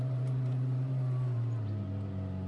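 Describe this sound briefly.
Small diesel engines of a Bobcat E10 mini excavator and a compact loader working their hydraulics, a steady drone that dips and rises in pitch several times as the load changes.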